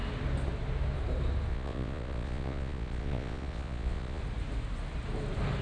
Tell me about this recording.
messina main station, entry hall ambience